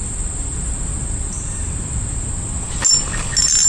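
Spinning reel worked just after a cast: about three seconds in, a sharp metallic click with a brief ringing, followed near the end by a short cluster of small metallic clicks as the reel is engaged and begins to turn.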